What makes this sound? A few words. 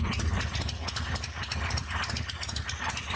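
motorcycle engine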